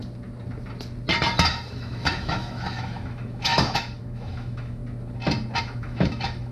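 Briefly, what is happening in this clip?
Metal jack stand being set under the car.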